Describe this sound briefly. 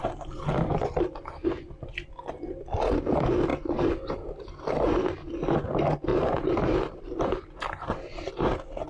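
Frozen ice balls being bitten and crunched in the mouth: a close run of sharp, crackling crunches and chewing, coming in clusters with short lulls.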